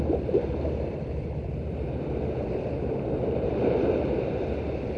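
Small waves breaking and washing up on a sandy shore, with wind rumbling on the microphone; the wash swells a little about four seconds in.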